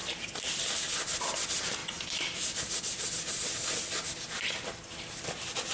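Paper towel rubbing back and forth over a black tool in quick strokes, wiping it clean of oil and contaminants before epoxy is applied.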